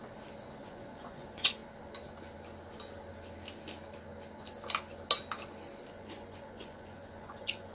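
A few sharp, light clinks of tableware, a cluster of them about five seconds in as cucumber slices are picked out of a stainless-steel bowl, over a faint steady hum.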